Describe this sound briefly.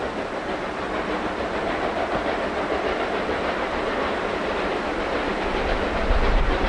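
USATC S160 steam locomotive hauling a train, its running noise on the rails growing louder as it approaches.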